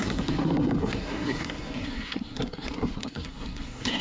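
Handling noise in a fishing kayak: irregular knocks, clicks and rustles of the rod, reel and gear against the hull, over a steady rush of water and air. It is louder in the first second.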